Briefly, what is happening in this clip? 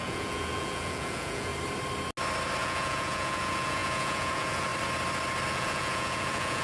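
A John Deere track tractor's diesel engine and a Spudnik potato harvester running steadily.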